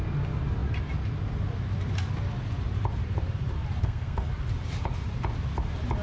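Cleaver chopping crispy roast pork on a thick wooden chopping block, quick repeated knocks at about three a second from around three seconds in, with a few single chops before. A steady low rumble runs underneath.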